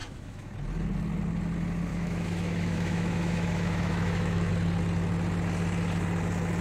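JCB 3DX backhoe loader's Kirloskar diesel engine running steadily as the machine drives through river water. The engine sound drops away for about a second near the start, then comes back, with water splashing and churning around the tyres.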